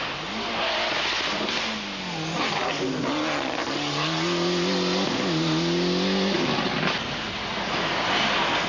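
A rally car's engine at full throttle on a stage, its note climbing and dropping several times as it accelerates and changes gear. The engine note stops about six seconds in, leaving road and wind noise.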